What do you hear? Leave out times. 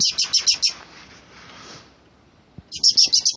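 Least weasel chattering.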